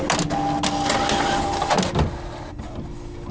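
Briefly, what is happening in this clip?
A printer running.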